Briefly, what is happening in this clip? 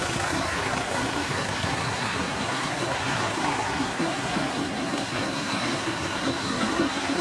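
Passenger train rolling slowly through the station: a steady rumble of wheels on rail, with a few brief high tones here and there.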